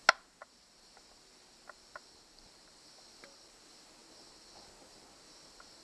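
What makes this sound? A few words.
compression tester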